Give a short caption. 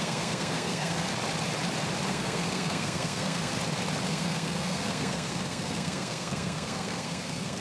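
Water rushing down a large central drain as a pool empties.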